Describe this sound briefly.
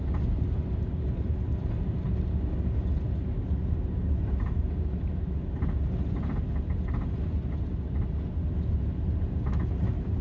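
A moving vehicle: a steady low rumble of engine and road noise, with a few faint clicks.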